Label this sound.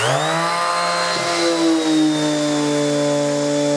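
orbital sander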